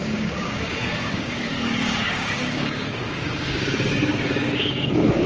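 Street traffic with a motor vehicle engine running close by; it grows louder near the end and then cuts off suddenly.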